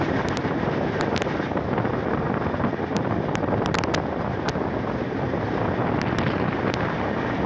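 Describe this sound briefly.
Fast-running express train heard from its open doorway: a steady rush of wind on the microphone over the rumble of wheels on the rails.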